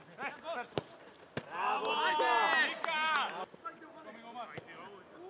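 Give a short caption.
Footballers shouting to each other during a training game, in several loud bursts, with the sharp thuds of a football being kicked and passed scattered between them.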